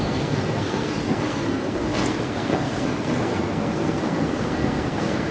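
Steady indoor background hum with a couple of faint clicks near the middle and a faint, thin high tone in the second half.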